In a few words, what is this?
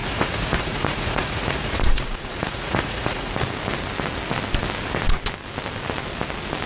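crackle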